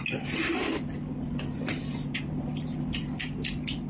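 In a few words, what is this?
slurping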